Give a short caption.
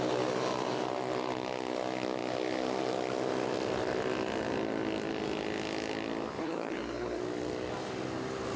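Several racing quad ATV engines running hard together, their overlapping pitches rising and falling as the riders accelerate and ease off through the corners.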